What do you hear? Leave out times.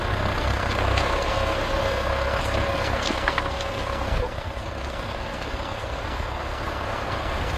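Tractor engine running steadily under load as it pulls a mounted plough through the soil.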